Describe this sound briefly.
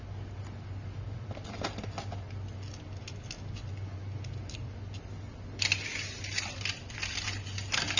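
Small plastic toy cars clicking, rattling and scraping on a hard tabletop, in scattered short clicks and brief rolling rattles.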